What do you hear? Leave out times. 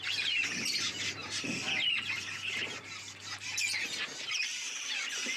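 A flock of budgerigars chattering without pause, a dense mix of warbles, chirps and squawks, with sharp clicks here and there.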